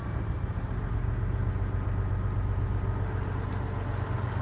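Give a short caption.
Peterbilt 359's big-rig diesel engine running just after a cold start.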